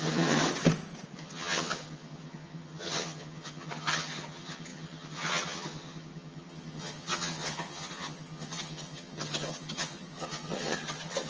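A string of short rustling and scraping noises, a few seconds apart, from parts and packaging being handled, over a steady low hum.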